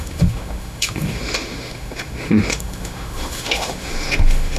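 A person chewing a mouthful of fries close to the microphone, with scattered small mouth clicks and a couple of louder chews about two and a half seconds in and near the end.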